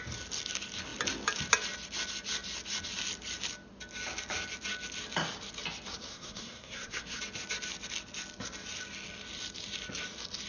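A stiff-bristled brush scrubbing rapidly back and forth over degreaser-soaked grime on the painted base of a KitchenAid stand mixer, a continuous scratchy scrubbing with a brief pause about three and a half seconds in.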